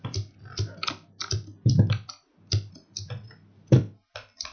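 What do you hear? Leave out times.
Keys of a Razer Huntsman Mini, a 60% keyboard with optical switches, pressed in rapid, irregular runs of keystrokes with short pauses.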